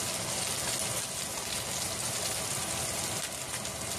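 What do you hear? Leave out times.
Asparagus and bacon sizzling steadily in oil in a frying pan, with scattered light clicks and scrapes of wooden utensils stirring against the pan.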